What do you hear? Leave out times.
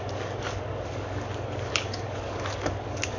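A gloved hand squishing and kneading imitation crab and cream cheese filling in a stainless steel bowl: soft wet squelches with scattered short clicks, over a steady low hum.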